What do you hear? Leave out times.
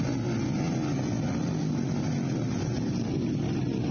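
A pack of dirt bike engines running together on a race start line, a steady dense drone with many pitches wavering up and down as throttles are blipped.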